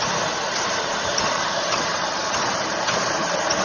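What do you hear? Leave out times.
Great Eastern Railway Y14 0-6-0 steam locomotive moving slowly.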